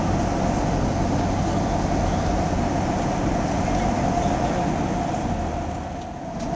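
Steady in-flight cabin noise of an airliner: an even roar with a low rumble and a steady mid-pitched hum, dipping briefly near the end.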